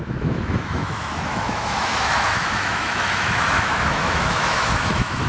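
Twin-engine widebody jet airliner on final approach, its engine noise swelling into a loud, steady hiss from about one and a half seconds in as it comes nearer. Gusty crosswind buffets the microphone with a low rumble.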